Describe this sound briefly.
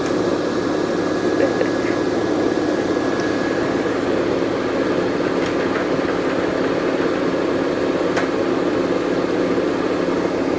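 Front-loading washing machine running with a steady, even hum as its drum turns. A few light clicks now and then from the dog's claws on the glass door.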